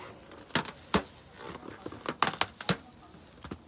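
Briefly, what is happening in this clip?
A rubber balloon being gripped and bitten by a macaque: a string of irregular sharp taps and rubbing clicks from the rubber.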